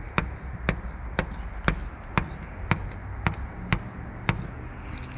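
A metal key scraped repeatedly across paint protection film on a truck's painted panel: short, sharp ticks about twice a second, about nine strokes in all, stopping about a second before the end.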